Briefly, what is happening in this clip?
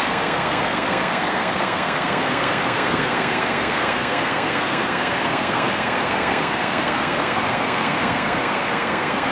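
Steady rush of a whitewater river rapid: water pouring over and around boulders in a continuous loud wash of noise.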